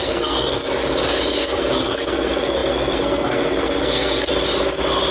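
A person slurping and chewing noodle soup close to a lapel microphone, with scattered light clicks of spoon and chopsticks against the bowl, over a steady buzzing hum.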